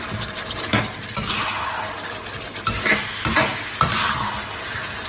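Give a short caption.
Beef, onion and potato cubes stir-frying in curry paste in a wok: a steady sizzle with a metal spatula scraping and knocking against the pan.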